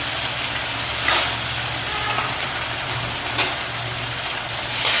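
Onions and ginger-garlic paste frying in ghee in a hammered metal kadhai: a steady sizzle with a couple of faint clicks, getting louder about five seconds in.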